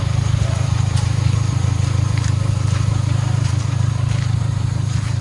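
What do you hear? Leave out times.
Engine of a modified off-road SUV idling steadily, a low even rumble.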